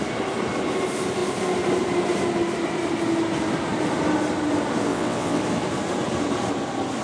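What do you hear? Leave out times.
Keihan 1000-series electric train running past close by, wheels rolling over the rail joints, with a faint whine that slowly drops in pitch.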